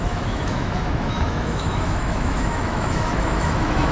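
City street ambience dominated by road traffic: a steady low rumble of passing vehicles, with a faint thin high whine coming in about one and a half seconds in.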